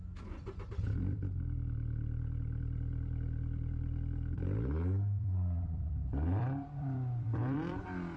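2022 Toyota GR86's 2.4-litre flat-four through an aftermarket BRZ Exhaust S-Type muffler, heard at the tailpipes: idling, then revved up and held at a steady higher speed for about three seconds, dropped back, and blipped twice more near the end.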